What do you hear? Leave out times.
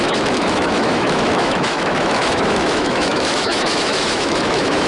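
Steady, loud wind noise on the microphone of a camera mounted on a moving motorcycle, mixed with the motorcycle's engine and road noise at riding speed.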